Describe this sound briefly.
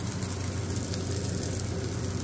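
Vegetable-and-potato paratha frying in oil on a flat nonstick pan, sizzling steadily over a low hum, with a few sharp clicks as the spatula works the pan.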